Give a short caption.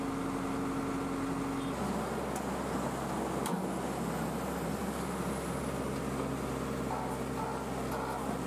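Backhoe loader's diesel engine running under load as its hydraulic arm scrapes and lifts mud with the bucket.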